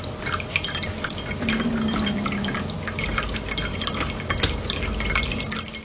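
Pet drinking fountain running, a faint scatter of small drips and trickles over a low steady pump hum. It fades out near the end into silence.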